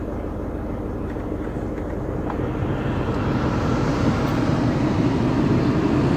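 VW Golf 6 cabin blower fan running with a steady rush of air, getting louder from about two and a half seconds in as the fan speed is stepped up.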